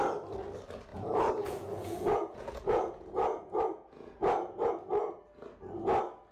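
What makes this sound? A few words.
dog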